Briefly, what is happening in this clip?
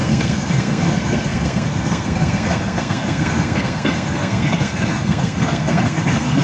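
Freight wagons (tank car, flatcars and open wagons) rolling past close by.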